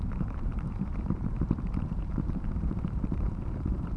Andreikėnai, Lithuania, water spring
HYdrophone was buried in sand and stones near spring to discower low rumble of water running in the ground
Utenos apskritis, Lietuva